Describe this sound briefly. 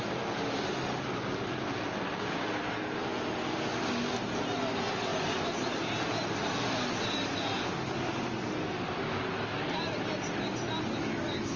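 A field of IMCA dirt-track race cars running laps together on a dirt oval, their engines making a steady, continuous racket that swells and wavers as the pack circulates.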